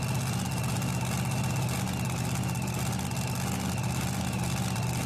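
Super modified four-wheel-drive pulling truck's engine idling loudly and steadily, with a thin steady high whine above the engine note.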